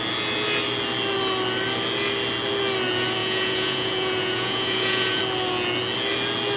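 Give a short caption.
Dremel rotary tool with a sanding drum running at high speed, grinding the axle hole of a metal caliper bracket wider.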